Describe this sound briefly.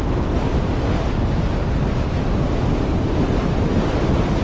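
Steady low rumble of a car driving, the road and wind noise of the moving vehicle, with wind buffeting the microphone.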